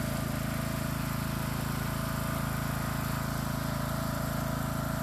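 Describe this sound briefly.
Craftsman LT3000 lawn tractor engine running steadily.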